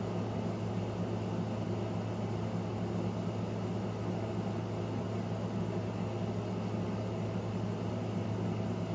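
Steady low hum with an even hiss and no distinct events: indoor room background noise. It cuts out to silence for a moment just before the end.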